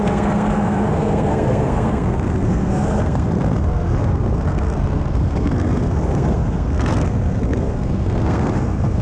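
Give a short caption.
Sand rail engine pulling hard up a steep dune climb.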